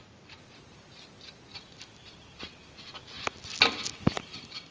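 Paintbrush bristles scrubbing dust and rust off a rear drum brake's backing plate, shoes and springs: faint scratchy strokes that get louder and busier near the end, with one sharp tap about four seconds in.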